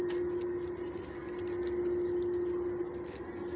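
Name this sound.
machine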